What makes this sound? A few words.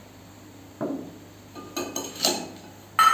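steel utensils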